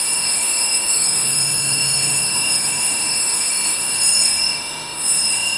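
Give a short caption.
Altar bells rung continuously during the elevation at the consecration of the Mass.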